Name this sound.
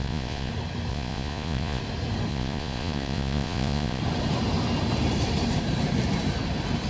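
freight train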